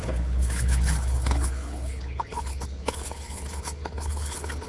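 Handling noise: light rubbing and scattered small clicks as a wooden stick and a small plastic jar are moved about on a wooden board, over a steady low hum.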